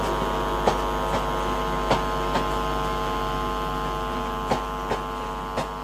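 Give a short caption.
Greater Anglia passenger coaches rolling slowly past, their wheels clicking in pairs over the rail joints, under a steady hum that fades away gradually.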